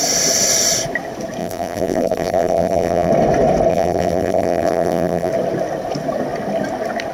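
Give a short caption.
Scuba regulator breathing underwater.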